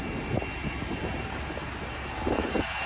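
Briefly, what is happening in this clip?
A steady low rumble with faint, steady engine-like tones running through it.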